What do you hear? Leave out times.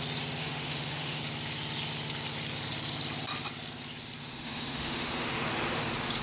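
Silver pomfret braising in a pan of seasoned liquid: a bubbling sizzle over the steady hum of the induction cooktop.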